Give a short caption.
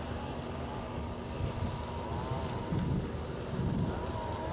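Steady low rumble of jet aircraft engines, with a faint whine that wavers up and down in pitch.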